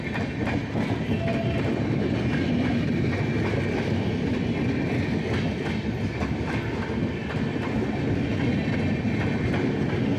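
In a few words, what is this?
train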